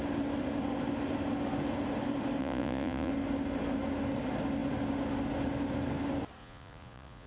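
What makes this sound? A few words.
machine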